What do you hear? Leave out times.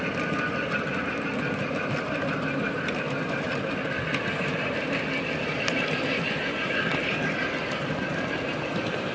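G-scale model train running on garden track: the Aristo-Craft Dash-9 locomotive's TCS sound decoder playing diesel engine sound, with the wheels of the grain hopper cars rolling along the rails.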